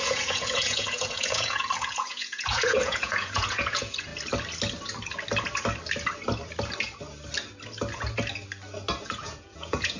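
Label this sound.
pouring liquid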